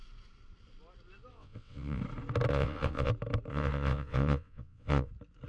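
Indistinct talking, with a loud run of clattering knocks and noise close to the microphone from about one and a half to four and a half seconds in, and one more loud knock shortly after.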